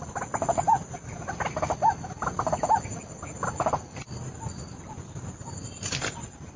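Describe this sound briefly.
White-breasted waterhen calling in three bouts of rapid, harsh repeated notes, played as a lure call. A steady high-pitched tone sounds underneath.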